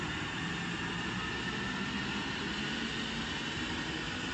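Sound Transit Link light rail train (Kinkisharyo cars) running past the platform: a steady noise of wheels on rail with a faint steady whine.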